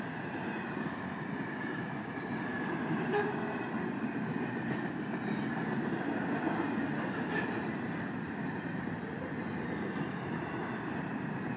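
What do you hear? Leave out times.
Florida East Coast Railway freight train's double-stack container cars rolling steadily past: a continuous rumble and clatter of wheels on rail, with a thin steady high wheel squeal over it.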